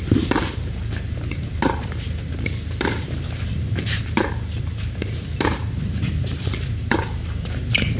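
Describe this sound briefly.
Pickleball paddles striking the plastic ball back and forth in a soft dink rally at the net.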